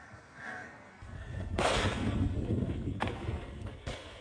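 Combat sound: a low rumble, then a loud blast about two seconds in, followed by a few more sharp bangs of gunfire and explosions.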